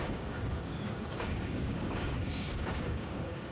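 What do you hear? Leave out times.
Passenger train wheels rolling over rail joints and points, a steady low rumble with irregular sharp clicks and clanks, heard from an open coach doorway.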